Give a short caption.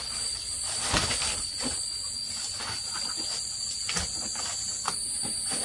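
A steady high-pitched insect drone, with scattered light knocks and rustles.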